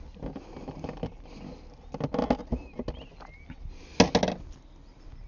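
Hands working a camper van's built-in inspection panel open: scattered light clicks and rattles, with a sharper knock about four seconds in.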